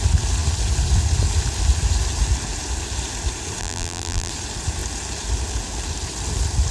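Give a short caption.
Fine water falling steadily onto petunias and lawn grass: a soft, even hiss.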